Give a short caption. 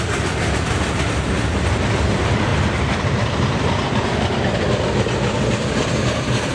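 Covered hopper cars of a freight train rolling past close by: a steady rumble of steel wheels on rail with a continuous rapid clickety-clack.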